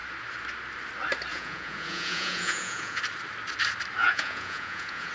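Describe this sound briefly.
Tennis play on an outdoor clay court: a few scattered sharp knocks of ball and racket over a steady background hiss.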